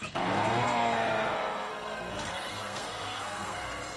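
A chainsaw bursts into a hard rev about a quarter second in, its pitch climbing fast. It then sags a little, dips and picks up again near the end.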